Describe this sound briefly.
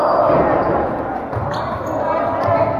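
Basketball game sounds in a large gym: a ball bouncing on the hardwood court and sneakers moving, under steady indistinct voices of players and spectators echoing in the hall.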